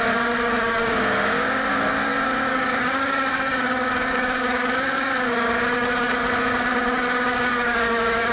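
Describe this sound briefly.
ZMR 250 racing quadcopter's DYS 1806 brushless motors and propellers whining, picked up by the quad's own onboard camera.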